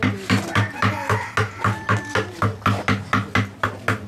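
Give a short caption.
Wooden mallet striking a chisel to carve a pattern into a djembe's wooden shell.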